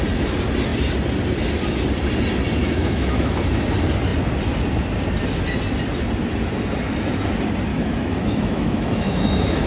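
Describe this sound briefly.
Freight train tank cars rolling past on a curve: a steady rumble and clatter of steel wheels on the rails.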